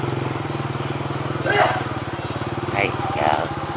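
Small motorcycle engine running steadily at cruising speed, a constant low hum with an even rapid pulse.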